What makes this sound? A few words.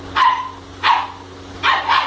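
dog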